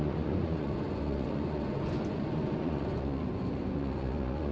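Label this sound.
bus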